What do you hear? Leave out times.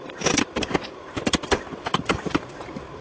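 Irregular sharp metallic clicks and clinks as the steel frame and axle of a wheelbarrow are handled and knocked during a welding repair, over a steady faint hum.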